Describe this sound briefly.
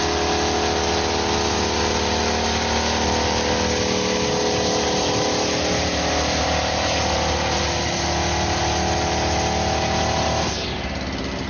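Gas string trimmer engine running at high revs while trimming grass, its speed and loudness rising and falling as the throttle is worked.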